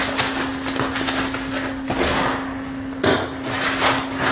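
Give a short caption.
Copper bus bar blocks being unwrapped from white packing wrap and set down on a table: rustling and handling noise with several sharp knocks.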